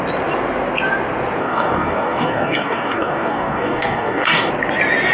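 Light plastic clicks and taps as the parts of a Raspberry Pi 3 case are fitted together around the board. One sharp snap about four and a half seconds in, as a side panel clicks into place, and a short rub of hands on the case near the end, over a steady hiss.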